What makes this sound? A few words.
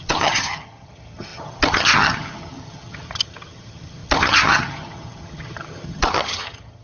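handgun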